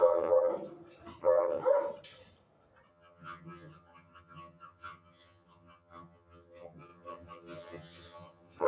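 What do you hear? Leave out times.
A dog barking.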